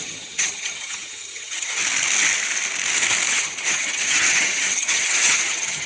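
Thin plastic bag crinkling and rustling continuously as hands work a small exhaust fan out of it.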